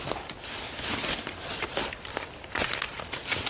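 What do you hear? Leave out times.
Footsteps in boots on dry leaf litter and twigs on the forest floor: irregular rustling and crunching with a few sharper snaps.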